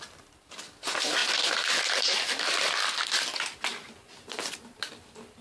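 Toy packaging being crumpled and pulled apart by hand: a dense crackling rustle for about three seconds starting about a second in, then a few short scattered rustles.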